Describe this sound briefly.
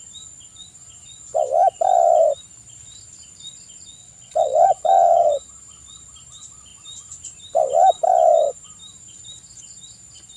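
Spotted dove (tekukur) cooing loudly.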